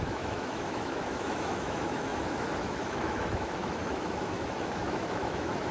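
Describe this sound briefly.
Nyahururu Falls pouring, heard from close below: a steady roar of falling water.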